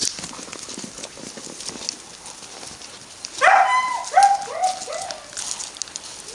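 Belgian Malinois puppies yelping while they tug at a prey rag: a burst of about five short yelps roughly a third of a second apart, starting about three and a half seconds in, the first the loudest. Scattered clicks and scuffles sound throughout.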